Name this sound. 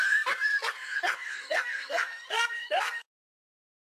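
laughter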